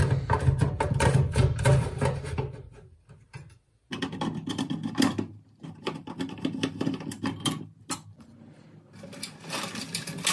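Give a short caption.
Handling noise inside a steel desktop PC case: irregular clicks, scrapes and rattles as a hard drive slides into the metal drive cage and power and data cables are pushed into place and plugged in.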